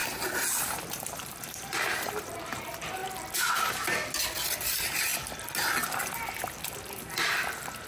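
A spoon stirring thick chicken curry gravy in a large metal pot: wet slopping of the gravy, with several sharp knocks and scrapes of the spoon against the pot at irregular moments.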